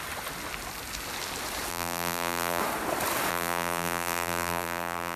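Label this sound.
waves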